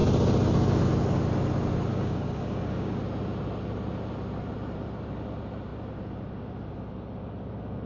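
De Havilland Beaver floatplane's piston engine and propeller running, fading away as the plane flies off.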